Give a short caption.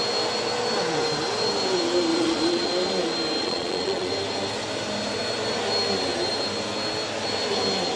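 Bagless upright vacuum cleaner running on a shag rug with a steady high whine, the lower part of its sound wavering as it is pushed back and forth.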